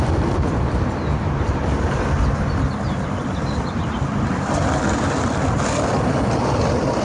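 Wind buffeting the phone's microphone: a steady low, gusting rumble.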